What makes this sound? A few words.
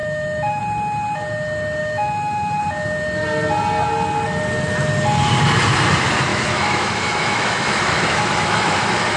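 railroad crossing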